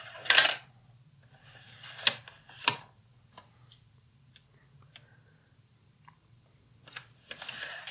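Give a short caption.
Sawyer's Pana-Vue Automatic slide viewer's push bar being worked.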